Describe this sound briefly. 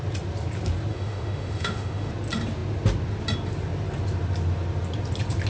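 Wet squishing and dripping as grated turmeric pulp is squeezed in a plastic-gloved hand over a stainless steel bowl, the juice running out, with scattered small drips and clicks over a steady low hum.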